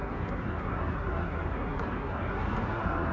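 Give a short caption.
Steady machinery rumble and hum from a large Stena Line ferry lying at its berth, with a few faint high ticks over it.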